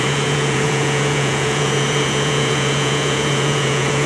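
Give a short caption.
Electric pump set running, heard close to its shaft coupling: a loud, steady low drone with a constant higher tone and an even hiss. The uploader reports that the coupling is not air-tight.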